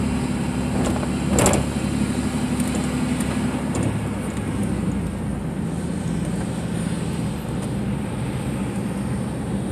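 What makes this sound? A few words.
pickup truck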